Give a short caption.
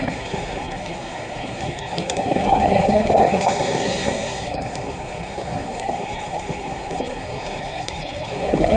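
Scuba diver breathing through a regulator underwater.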